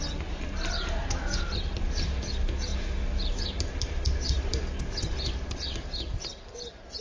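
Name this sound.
bird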